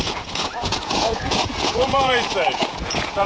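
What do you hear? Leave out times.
Indistinct shouted voices over a run of irregular sharp clicks and knocks.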